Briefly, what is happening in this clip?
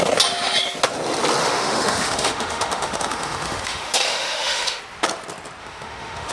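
Skateboard wheels rolling over concrete and paving, with sharp clacks scattered through as the board pops and lands on tricks.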